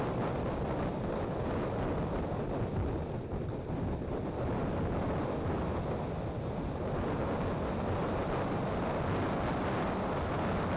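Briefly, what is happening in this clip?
Loud, steady wind rush over the microphone of a wing-mirror-mounted GoPro on a Suzuki Burgman 400 scooter riding at road speed.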